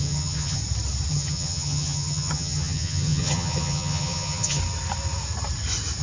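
Outdoor ambience: a steady high-pitched insect drone over a low rumble. About three seconds in, a long, flat-pitched call of a distant rooster crowing is held for around two seconds.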